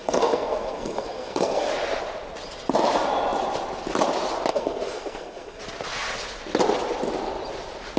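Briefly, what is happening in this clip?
Soft tennis rally.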